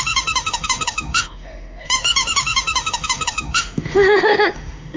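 Plush squeaky dog toy squeaked rapidly in two runs of about a second and a half each, with a short pause between. Near the end comes a short, loud, high cry.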